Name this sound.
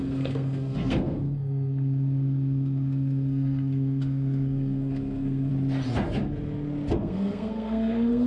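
garbage truck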